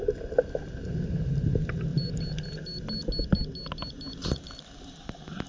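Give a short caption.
Underwater sound of a free dive, heard through a mask-mounted camera's housing.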